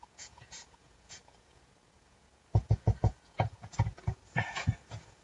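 Handling noises at a craft table while colouring with inks: a few faint clicks, then from about halfway a quick run of about ten light taps and knocks.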